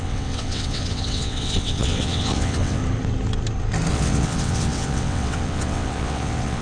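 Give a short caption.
Steady low hum of a car idling, heard from inside the cabin, with scattered small clicks and crackles over it.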